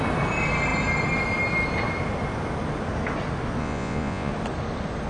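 Tram wheels squealing on the rails: a high, thin squeal that fades away about two seconds in, leaving a steady rumble of street traffic.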